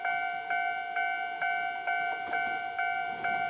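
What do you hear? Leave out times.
Japanese level-crossing warning bell ringing in a fast, even, repeating pattern.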